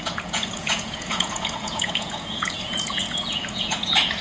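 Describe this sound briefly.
Small backyard birds chirping, a quick scatter of short calls, over a steady high hiss.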